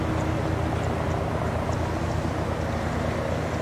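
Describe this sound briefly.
Agusta A109E Power helicopter in flight at a distance.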